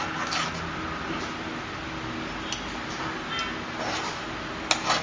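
Knife and fork working through soft, slow-cooked mutton leg on a rice platter, with a few light clicks and clinks of the cutlery against the dish over a steady room hum.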